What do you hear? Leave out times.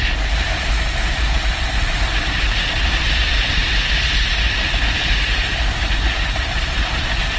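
Motorcycle riding steadily at highway speed: a constant rush of wind over the camera microphone mixed with engine and tyre noise, with a heavy low rumble.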